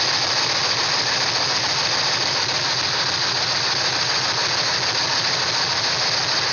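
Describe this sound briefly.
Pontiac Trans Am V8 idling steadily with its oil filler cap off, crankcase blow-by gases puffing and hissing out of the open filler neck. The owner takes this for compression lost past worn-out piston rings.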